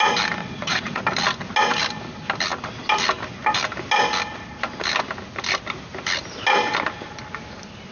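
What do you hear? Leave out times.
Steel wrench clinking against a bolt as it is worked loose a little at a time on an International 240 tractor's air cleaner mounting.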